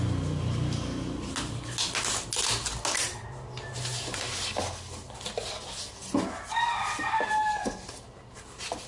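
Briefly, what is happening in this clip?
Plastic bag and foam wrapping crinkling and rustling as hands peel them off a riflescope.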